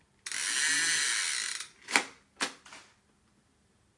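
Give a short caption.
Little Tikes toy lawn mower making its engine noise.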